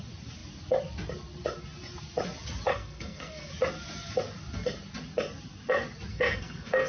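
Baby monkey chewing watermelon with wet, smacking bites, about two a second, a little louder near the end.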